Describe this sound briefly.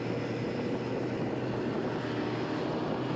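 Snowmobile engine running steadily while under way, heard from onboard, with an even drone and a broad rushing noise.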